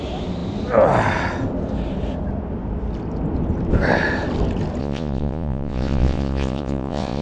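A man's breathy gasps and grunts of effort, twice, as he strains to haul up a very heavy load on a magnet-fishing rope, over a steady low background rumble.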